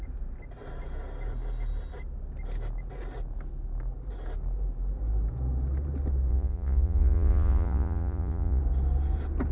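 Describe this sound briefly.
Interior sound of a car being driven.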